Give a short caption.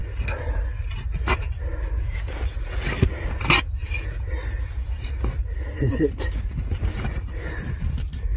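Hand fork scraping and prising through soil and roots around a buried pot, with scattered sharp scrapes and clinks as the metal tines catch on the pottery and stones.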